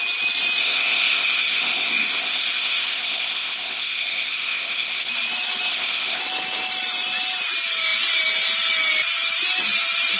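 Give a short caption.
Handheld electric power tool running at steady speed with an abrasive brush scouring aluminium angle-grinder housing parts: a steady motor whine over a hiss of abrasion.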